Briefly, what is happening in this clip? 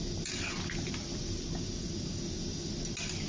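A spatula stirring egg curry in a metal kadai.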